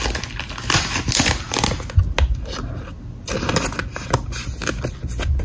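Soft plastic crinkling and rustling as a trading card is slid into a thin plastic card sleeve, in faint scattered crackles with a short lull about halfway through.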